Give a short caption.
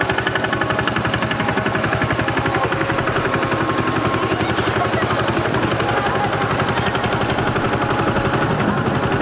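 A small engine running steadily at close range, its firing a fast, even run of pulses that holds without a break.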